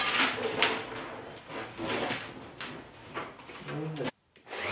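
A heavy rough-sawn wooden door is tipped and shifted on a cardboard-covered floor, with a loud scrape at first and then scattered knocks. Near the end an electric random orbital sander starts up, whining upward in pitch and settling into a steady hum.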